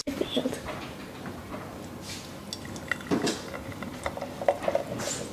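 Thick fruit smoothie poured from a blender into glass mason jars: soft splatting as the stream lands, with a few small clicks of glass. There is a brief dropout just after the start, where the picture cuts.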